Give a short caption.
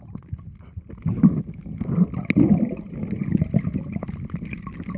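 Muffled underwater audio from an action camera in its waterproof housing: irregular low rumbles and sloshing of water moving around the swimming diver.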